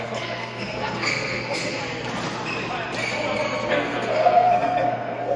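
Sports shoes squeaking sharply and repeatedly on a badminton court floor in a large echoing hall, with people's voices; a voice is loudest near the end.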